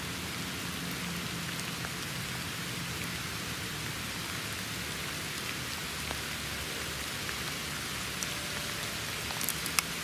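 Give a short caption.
Steady rain falling, with a few sharper single drop ticks.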